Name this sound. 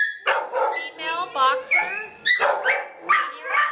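dog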